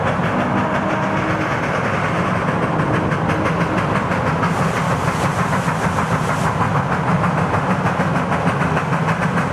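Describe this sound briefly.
2-8-0 steam locomotive No. 734 chuffing as it approaches with a freight train, a fast steady run of exhaust beats over the rumble of the train.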